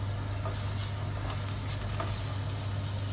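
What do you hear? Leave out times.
Chopped onion sizzling as it fries in a pot, being browned, while a plastic spoon stirs it, scraping and tapping the pan now and then.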